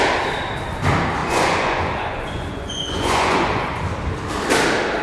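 Squash balls being struck and hitting walls on nearby courts: dull thuds about once a second, irregularly spaced, each ringing on in the reverberant hall.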